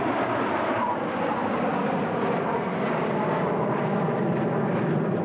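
BAE Hawk T1 jets flying overhead: a loud, steady jet engine roar that grows deeper and fuller near the end.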